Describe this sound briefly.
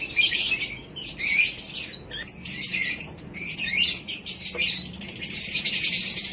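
Male lovebird chattering (ngekek) in long, rapid, high-pitched trills.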